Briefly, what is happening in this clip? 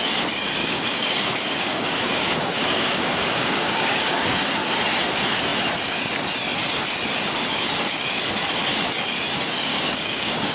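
Air pump running steadily, blowing air through a hose into the leg chamber of an inflatable vinyl ride-on wolf as it fills, with ocean surf underneath.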